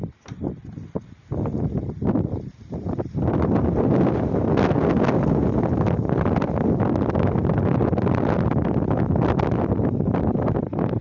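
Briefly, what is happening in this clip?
Wind buffeting the microphone.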